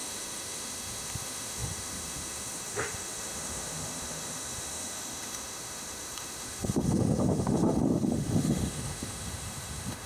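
A Polaroid pocket photo printer running, with a louder whirring rattle for about two seconds near the end as it feeds out a print, over a steady background hiss.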